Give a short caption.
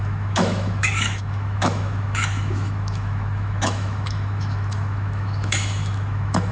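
Eating by hand: fingers wiping a plate and being licked clean, heard as a scattering of short wet smacks and clicks over a steady low hum.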